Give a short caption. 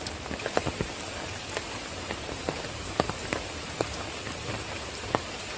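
Steady rain falling on garden foliage, with many single drops striking sharply close by.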